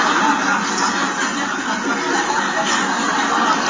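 An audience laughing together: a steady wash of many people's laughter that keeps going without a break.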